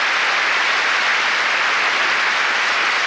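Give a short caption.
Audience applauding, a steady, sustained round of applause.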